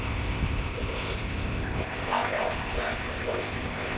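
Urban street ambience: a steady low rumble of road traffic, with faint voices of people talking nearby in the middle stretch.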